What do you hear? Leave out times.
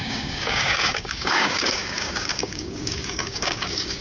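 Scattered clinks, knocks and scrapes of metal parts being handled while a Copeland refrigeration compressor is taken apart.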